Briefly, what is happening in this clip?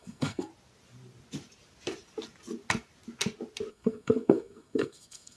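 Plastic pouring cups being handled.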